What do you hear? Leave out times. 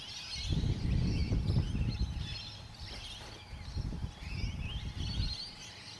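Birds chirping and calling.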